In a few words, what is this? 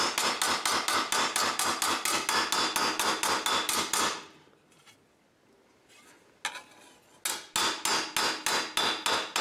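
hammer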